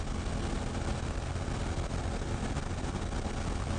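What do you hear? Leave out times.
Motorcycle cruising at steady speed: an even engine drone with wind and road noise on a helmet-mounted microphone.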